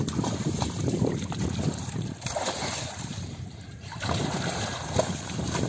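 Floodwater sloshing and splashing, with wind buffeting the microphone in uneven gusts.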